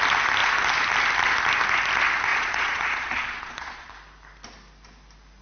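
Audience applauding, a dense patter of many hands clapping that dies away over about a second from around three seconds in.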